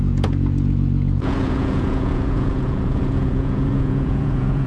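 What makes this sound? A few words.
car engine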